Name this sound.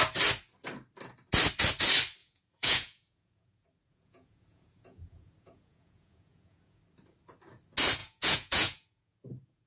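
compressed air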